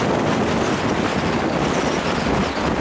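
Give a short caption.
Wind buffeting the microphone held out of a train window, over the steady rush and rumble of the passenger train running at speed along the track.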